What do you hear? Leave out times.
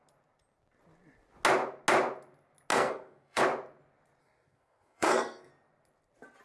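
Pistol shots fired one after another.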